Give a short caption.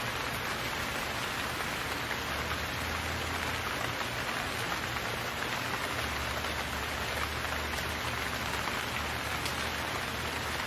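Steady rain falling, an even hiss of drops on water and ground.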